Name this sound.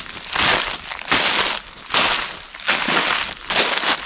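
footsteps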